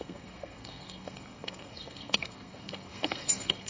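Plastic wiring harness connector being handled while its locking tabs are squeezed to unplug it: a few sharp plastic clicks and light rattles of the housing and wires, the loudest click about two seconds in and a small cluster near the end.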